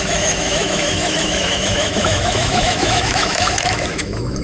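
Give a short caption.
Baitcasting reel being cranked to retrieve the lure: a steady gear whir that wavers with the winding speed.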